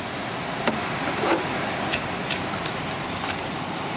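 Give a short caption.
Steady roadside traffic noise with a few light clicks and knocks.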